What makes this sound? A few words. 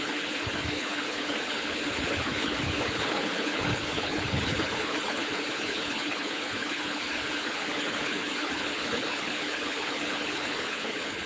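room noise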